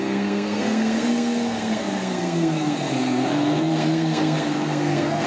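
Dodge Ram's Cummins turbo-diesel straight-six pulling a weight-transfer sled at full throttle. The engine note holds, then drops about one and a half seconds in as the sled loads it down, and runs on labouring with a slight waver.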